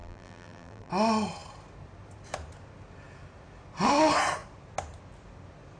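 A man groaning in discomfort: two short strained cries, about a second in and about four seconds in, each rising then falling in pitch, with a couple of faint clicks between them.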